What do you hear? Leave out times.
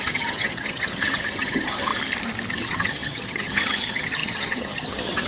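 Rainwater pouring from a plastic watering can through its rose onto a wet bucket of biochar and compost mix: a steady trickle and patter of water.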